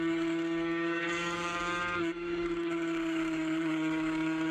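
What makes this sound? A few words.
motorcycle engine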